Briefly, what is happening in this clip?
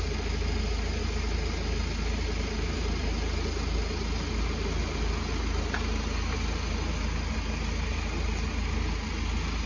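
Steady low rumble of road vehicle engines idling, with no passing train and no distinct event.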